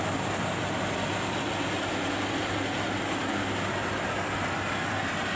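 FMWorld WD102 Pro rice combine harvester running steadily at working speed while it cuts rice: a loud, constant engine hum under an even wash of machinery noise.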